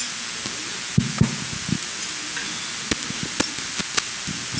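Microphone handling noise: two dull thumps, then a few sharp clicks, as a faulty speaker's microphone is handled and checked.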